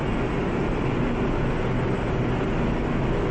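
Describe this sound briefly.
LRT car door-warning chime.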